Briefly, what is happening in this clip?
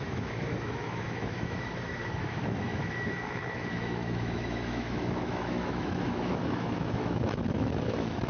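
Mi-17-type military transport helicopter running close by, its rotor and turbines making a steady dense noise with a thin high whine, as it lifts off and passes low overhead.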